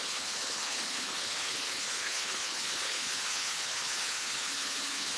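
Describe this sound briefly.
A model 500 Series Shinkansen train running through a model station, its wheels and motor making a steady hiss.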